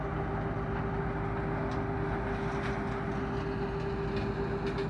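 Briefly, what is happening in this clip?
Engine-driven leaf-and-branch chopping machine running steadily under load, with a constant loud hum, as leafy branches are fed in and the chopped leaves are blown out of its chute.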